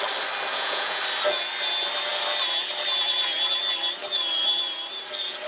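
Makita cordless angle grinder with a flap disc running and grinding the oxide coating off a piece of aluminium. Its high motor whine wavers in pitch as the disc is pressed into the metal.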